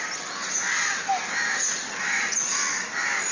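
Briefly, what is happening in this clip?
A busy chorus of birds calling over one another, many short calls overlapping throughout, some gliding up or down in pitch.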